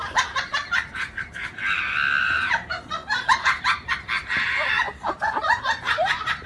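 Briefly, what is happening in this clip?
People laughing hard, in quick repeated bursts.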